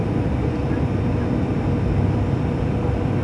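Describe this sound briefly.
Airliner cabin noise in flight: the steady drone of the engines and rushing air, with a faint constant hum running through it.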